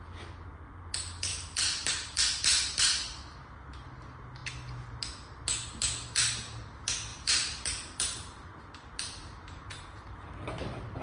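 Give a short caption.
Hand work on a drone's arm lock mechanism: two runs of quick clicks as small plastic and metal parts are worked loose, a scrape.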